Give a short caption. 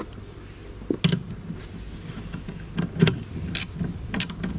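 Hand ratchet wrench clicking in short strokes as it winds down the spindle of a wiper-arm puller.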